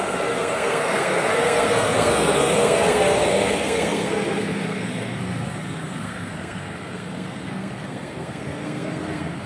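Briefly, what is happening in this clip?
Diesel-electric locomotive running light at low speed.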